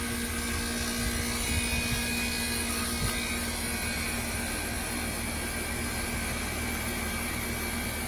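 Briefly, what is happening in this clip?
Heat pump outdoor unit running through a defrost cycle, with a steady mechanical hum.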